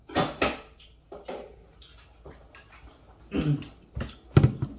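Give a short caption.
Dishes and cutlery clinking and knocking in short, irregular bursts.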